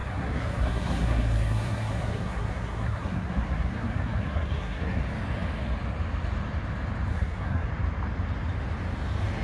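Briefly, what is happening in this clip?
Steady low rumble of city road traffic with a freight train crossing the overpass.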